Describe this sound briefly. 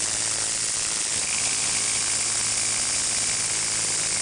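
Car's rotary engine running at a steady cruise with light throttle, a steady hum and hiss.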